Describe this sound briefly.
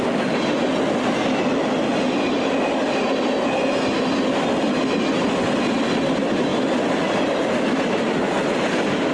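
Freight train cars rolling past close by: steady rolling noise of steel wheels on rail.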